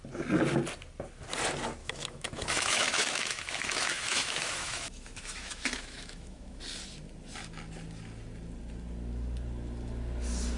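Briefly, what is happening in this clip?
Paper and plastic takeout wrapping crinkling and rustling in bursts as fried snacks are handled.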